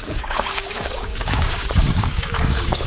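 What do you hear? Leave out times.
Muddy water sloshing and splashing as a pair of oxen and a wooden plough wade through a flooded field, in a run of small irregular splashes.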